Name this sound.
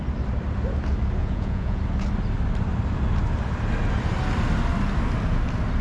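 vehicle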